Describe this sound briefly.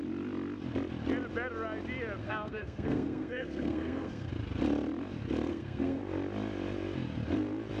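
The single-cylinder four-stroke engine of a 2023 Husqvarna FX350 dirt bike running under way, its revs rising and falling repeatedly as it is ridden along a trail.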